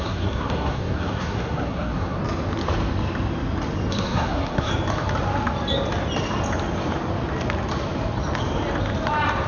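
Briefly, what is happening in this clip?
Table tennis rally: the ball clicking off the rackets and bouncing on the table in quick, repeated strokes, with voices murmuring in the background.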